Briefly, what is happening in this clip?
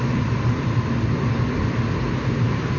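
Steady road and engine noise of a car driving through a road tunnel, heard from inside the cabin as a low, even hum.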